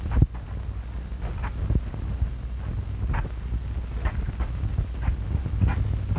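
Steady low hum and hiss of an old film soundtrack, with several short high chirps scattered through it.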